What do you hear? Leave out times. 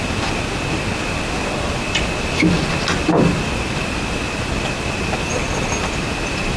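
Cordless drill driving screws through a plywood triangle gusset into a wooden post.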